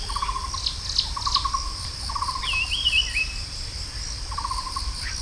Pasture Yen Family, 埔里鎮桃米里 - Bird sounds
Bird sounds
Binaural recordings
Sony PCM D100+ Soundman OKM II
Puli Township, 水上巷28號, 28 April 2016